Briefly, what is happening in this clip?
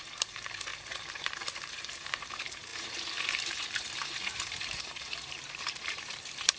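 Egg frying with garlic in hot oil, a steady sizzle as it is stirred in the pan.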